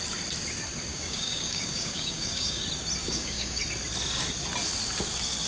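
Insects droning steadily in several high-pitched bands, with short chirps repeating over them. There are a few faint clicks.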